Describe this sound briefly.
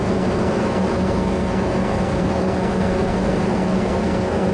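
A PATCO subway train, a car of the original fleet, standing at the platform with its doors open. Its onboard equipment makes a steady, loud hum of several held tones over a noisy rumble.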